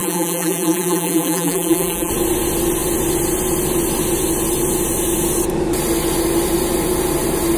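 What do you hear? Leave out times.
Airbrush spraying paint onto a jerkbait: a steady hiss of air over a constant motor hum.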